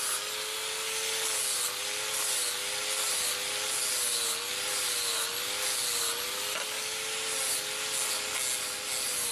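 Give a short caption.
Angle grinder with an abrasive disc grinding and polishing a steel machete blade.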